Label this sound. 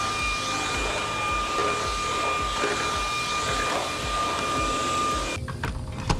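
vacuum cleaner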